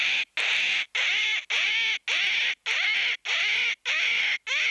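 A man imitating a myna's call by mouth: a steady run of loud, harsh calls, each about half a second long, repeated about twice a second.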